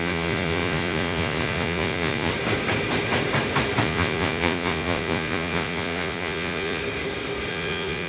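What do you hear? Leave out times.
Long freight train of tank wagons rolling past.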